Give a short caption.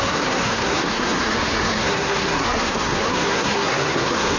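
Shallow creek running steadily over gravel and rocks beneath a log footbridge.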